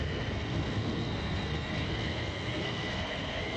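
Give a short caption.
London Midland Class 350 Desiro electric multiple unit running past the platform.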